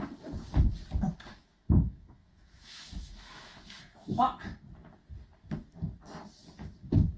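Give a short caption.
A person in a judogi rolling from shoulder to shoulder on a wooden floor: dull thuds of the body landing on the boards.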